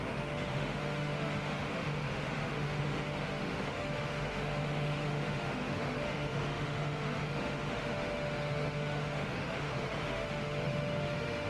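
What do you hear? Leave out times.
Automatic battery washing and drying machine running steadily: water spraying inside its enclosed wash cabinets over the hum of its blower fans and motors.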